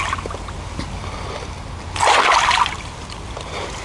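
Hooked pike thrashing at the surface of shallow river water. A splash is fading at the start, then one loud splash comes a little over two seconds in.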